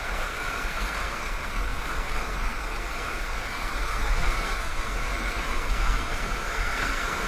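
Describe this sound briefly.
Whitewater river rapids rushing and splashing around a kayak being paddled downstream.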